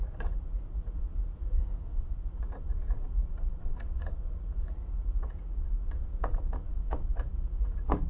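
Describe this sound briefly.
A screwdriver tightening the set screws on metal conduit connectors and electrical outlet boxes.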